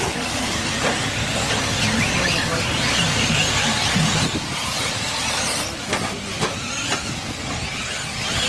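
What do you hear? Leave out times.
Several electric RC short-course trucks racing on a dirt track: a steady, high whine from motors and drivetrains that rises and falls in pitch with the throttle.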